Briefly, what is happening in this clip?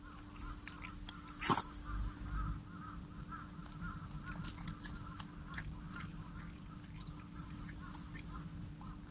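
Shiba Inu puppy eating soft food from a bowl: quick licking and smacking clicks.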